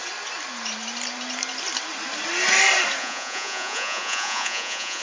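A vehicle engine passing, faint, its pitch rising and falling and loudest about halfway through. A few light clicks of a wooden stick against a metal tin.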